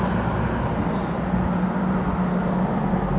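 Steady road traffic noise from cars crossing a highway bridge close by: an even drone of tyres and engines.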